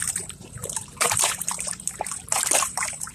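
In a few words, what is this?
gold pan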